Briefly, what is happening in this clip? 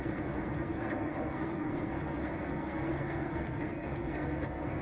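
Steady running noise of a DAF XF 480 truck heard inside its cab: a constant engine drone with road and cab rumble and no change in pace.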